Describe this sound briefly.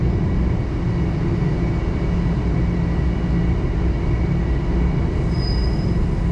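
Toronto subway train running through a tunnel, heard from inside the car: a steady, loud rumble of wheels on rail and traction motors, with a faint steady whine.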